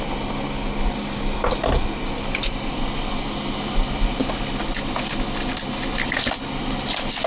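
Plastic gel pens and their caps being handled: scattered small clicks and rustles, a couple early and a busier run in the second half, over a low steady room hum.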